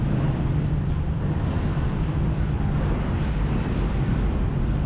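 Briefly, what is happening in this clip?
Steady city road traffic noise rising from the street below, with a constant low hum.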